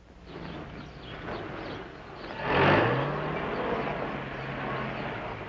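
Moving-van truck engine pulling away: the engine note rises as it gets under way, loudest about three seconds in, then runs on steadily as the truck drives off.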